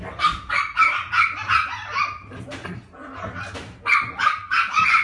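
A puppy yapping: a quick run of short, high-pitched barks, a quieter stretch about two seconds in, then another quick run near the end.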